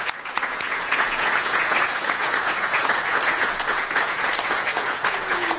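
An audience clapping in steady applause, a dense patter of many hands.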